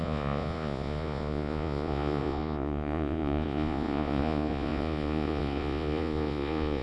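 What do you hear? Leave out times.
Boeing 777-300ER airliner on landing approach, its GE90 jet engines giving a steady, dense rumble and hiss.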